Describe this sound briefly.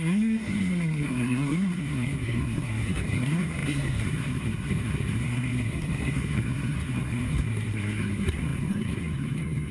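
Kawasaki KX two-stroke motocross bike engine being ridden, its pitch rising and falling with the throttle.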